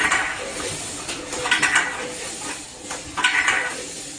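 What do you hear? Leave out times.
Automatic container filling and capping machine running.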